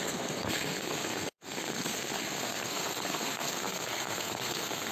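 Steady rain falling, a dense patter of drops on the umbrellas overhead and the wet road, with one louder tap just under half a second in. The sound cuts out for an instant at an edit a little under one and a half seconds in, then the rain carries on.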